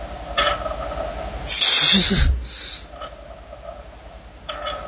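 A loud breathy exhale into a close microphone about two seconds in, followed shortly by a softer breath, over a steady electrical hum.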